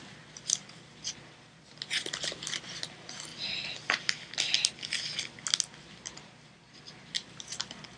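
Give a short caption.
Irregular crinkling and rustling of a doll and a sanitary pad being handled by a toddler, with scattered short crackles coming on and off.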